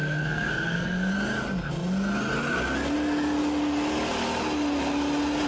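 Pickup truck doing a burnout, heard from inside the cab: the engine revs up under a steady tire squeal that lasts about three seconds, then the engine holds at higher revs with rushing tire and road noise.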